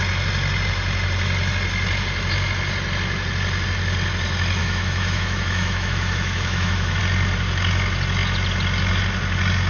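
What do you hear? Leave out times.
Zetor 4011 tractor's diesel engine running steadily while it pulls tine harrows across tilled soil.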